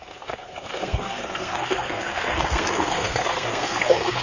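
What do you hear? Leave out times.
Water running and trickling from a PVC pipe into an aquaponics fish pond.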